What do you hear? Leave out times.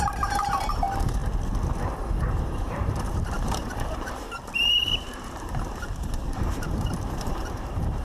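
Lapierre Spicy mountain bike descending a rough dirt downhill trail at race speed: a constant rumble of tyres and wind on the microphone, with the bike rattling and knocking over roots and bumps throughout.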